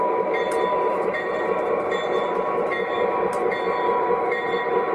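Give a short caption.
O gauge model Conrail diesel locomotive running with its onboard diesel engine sound as it shoves two grain hopper cars.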